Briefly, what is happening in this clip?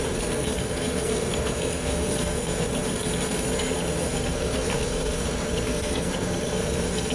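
Metal lathe running steadily while a boring tool cuts the bolt-nose recess in a threaded rifle barrel tenon.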